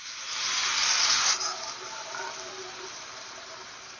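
Beer poured from a can into a hot frying pan of browned beef short ribs, the liquid hissing and sizzling loudly as it hits the pan. The hiss builds for about a second and a half, then drops off sharply to a quieter, steady sizzle.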